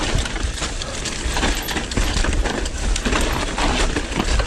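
Wind buffeting the microphone over the rolling of tyres on dirt and dry leaves, with the frequent rattles and knocks of an electric mountain bike riding down a rough trail.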